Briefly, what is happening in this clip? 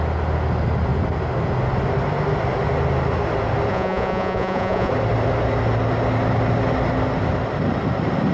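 Diesel railcars idling with a steady low engine hum at the platform.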